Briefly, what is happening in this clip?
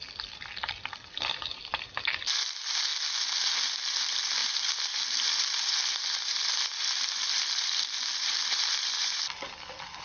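Food sizzling as it fries in a pan over a campfire, in two long stretches of steady sizzle.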